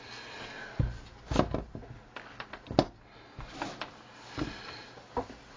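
Handling noises: several separate knocks and clicks as a battery-powered soldering station and its cable are moved about and set down on a wooden workbench. The loudest knock comes about two and a half seconds in.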